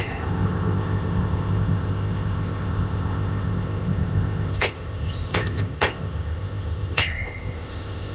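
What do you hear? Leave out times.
Excavator's diesel engine running, with a steady whine from its hydraulics that wavers in pitch as the fork grab attachment is turned and tilted.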